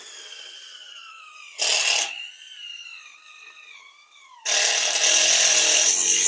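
Cordless power driver running hex-head screws into a galvanized steel truss rail. Its motor whine sags in pitch as each screw bites, with a loud burst about one and a half seconds in and a longer, louder run from about four and a half seconds in that stops suddenly near the end.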